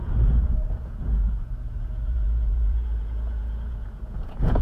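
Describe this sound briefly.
Land Rover Discovery 4 crawling at walking pace over deep ruts, its engine making a low rumble heard from inside the cabin.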